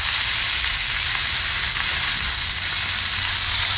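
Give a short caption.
Porterhouse steak searing in a hot cast-iron skillet.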